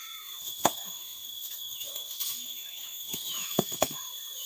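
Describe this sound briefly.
Rubble stones being set into a mortared stone foundation wall by hand, giving a few sharp knocks.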